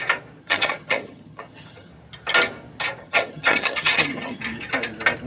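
Ratchet wrench clicking in short, irregular bursts as a bolt on the tractor is turned.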